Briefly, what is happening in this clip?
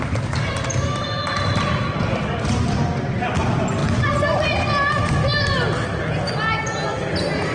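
Indistinct chatter of several people echoing in a large sports hall, with occasional thuds of a basketball bouncing on the court floor.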